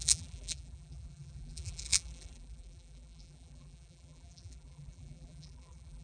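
Dry twigs crackling and snapping as they are handled and dropped into a small wood-burning twig stove, in two short crackly bursts about two seconds apart, with a few faint ticks afterwards. A steady low wind rumble on the microphone runs underneath.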